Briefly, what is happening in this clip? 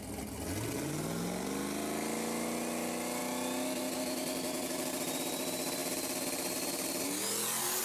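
Big-turbo Fox-body Ford Mustang's engine revving up and held at high revs on the line, with a turbo whistle rising above it.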